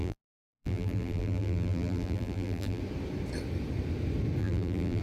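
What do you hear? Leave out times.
Steady low rumble of a moving road vehicle, heard from inside as it drives along.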